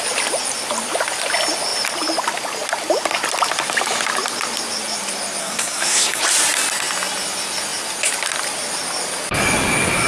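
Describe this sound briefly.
Insects chirping in a steady high-pitched pulsing drone, with frogs calling faintly and scattered sharp clicks and ticks.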